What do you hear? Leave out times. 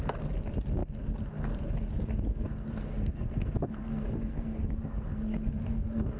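Wind buffeting the microphone of a camera carried on a run: a loud, steady rumble with a steady low hum beneath it.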